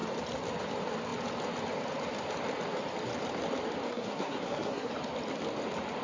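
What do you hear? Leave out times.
Ride-on scale train passing on small-gauge track: the locomotive and a long string of miniature freight cars roll by, their wheels rumbling and clattering on the rails.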